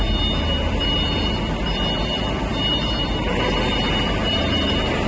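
Factory workshop background noise: a steady low rumble of machinery with a thin high beep repeating about once a second, like a warning beeper.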